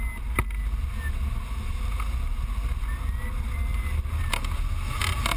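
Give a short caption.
Wind buffeting the microphone of a hang glider in flight, a loud steady rumble, with a variometer's short high beeps coming and going and stepping up and down in pitch, the sign that the glider is climbing in lift.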